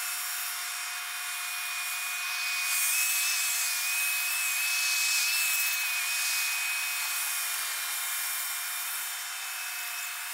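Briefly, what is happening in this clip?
Sped-up sound of a rail track tamper and ballast regulator at work, their diesel engines and hydraulics turned into a high, buzzing whine.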